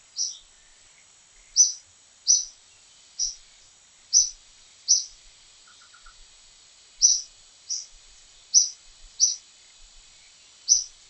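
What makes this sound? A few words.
bird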